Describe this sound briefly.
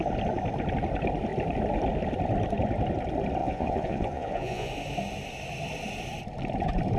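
Underwater recording of scuba diving: a steady muffled rush and crackle of water and bubbles.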